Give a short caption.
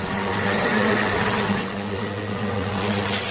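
Eureka PowerSpeed upright vacuum running on carpet, with a steady motor hum and whoosh that swells and fades as it is pushed back and forth.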